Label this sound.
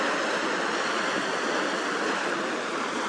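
sea waves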